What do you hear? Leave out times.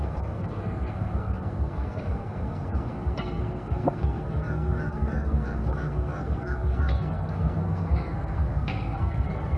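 Wind rumbling on the microphone, with bird calls over it.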